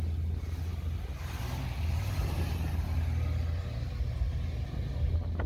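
Vintage hot rod coupe's engine running with a steady low exhaust note as the car pulls away and drives off.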